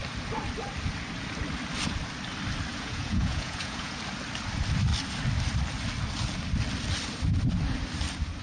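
Rustling and crackling of dry leaves and twigs as someone walks through woodland undergrowth with a dog, with soft footstep thuds and wind buffeting the microphone.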